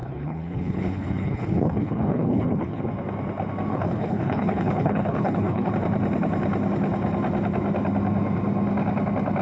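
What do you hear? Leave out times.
Komatsu D65PX crawler dozer's diesel engine running loud and steady under load as it pushes earth, with the rapid clatter of its steel tracks.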